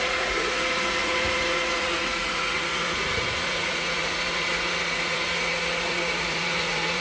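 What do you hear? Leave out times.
Oster glass-jar blender running continuously, chopping and puréeing sofrito ingredients (peppers, cilantro, recao) as more are added.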